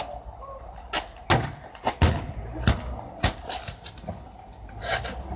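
Inflated football thudding as it is struck or caught again and again: a run of sharp thuds roughly two-thirds of a second apart that stops a little past halfway.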